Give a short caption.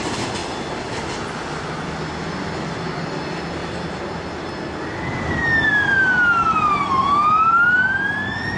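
Transperth A-series electric train running past on the rails.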